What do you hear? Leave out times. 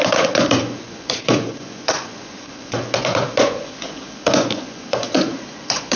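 Typing on a computer keyboard.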